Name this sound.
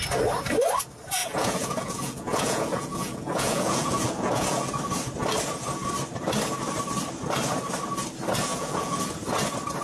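forging hammer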